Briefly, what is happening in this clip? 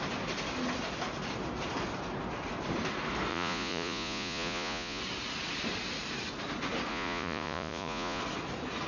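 Freight train of JNA bogie box wagons rolling past at speed, wheels clattering over rail joints in a steady rumble.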